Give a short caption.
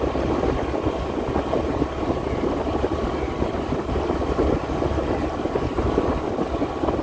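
The engine of a moving road vehicle runs steadily at an even cruise, mixed with road and wind noise and a faint steady whine.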